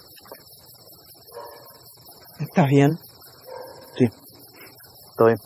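Crickets chirping steadily, with three short, loud vocal sounds from a person about three, four and five and a half seconds in; these vocal sounds are the loudest events.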